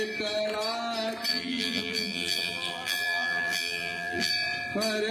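A group of worshippers singing a Hindu aarti together, with temple bells ringing.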